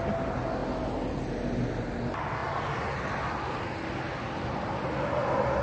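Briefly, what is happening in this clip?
Motorway traffic passing close by.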